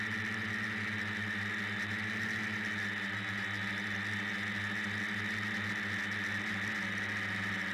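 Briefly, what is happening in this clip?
Electric motors and spinning propellers of a multirotor drone in flight, heard from the camera mounted on the drone: a loud, steady buzzing whine made of several held tones.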